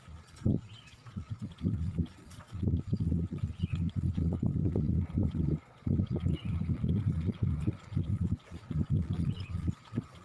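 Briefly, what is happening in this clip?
Wind buffeting the microphone of a camera moving with a bicycle, a low irregular rumble that rises and falls in gusts, under a faint steady whine.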